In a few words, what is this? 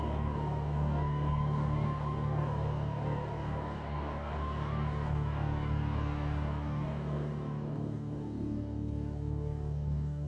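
siren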